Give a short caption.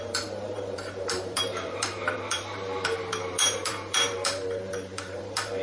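A spoon clinking and scraping against a porcelain plate while mixing ketchup with pepper, salt and spices into a paste. It makes a run of sharp taps.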